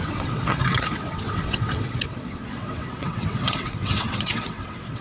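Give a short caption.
Irregular light crackling and clicking of dry leaves, twigs and gravel being disturbed.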